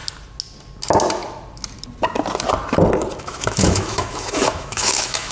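Thin plastic wrapping crinkling as it is peeled off a new oil filter, with scattered clicks and light knocks from handling the filter.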